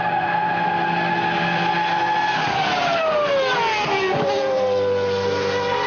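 Formula One car's V10 engine running at high revs, a steady high whine that drops in pitch over about two seconds midway, then starts to climb again.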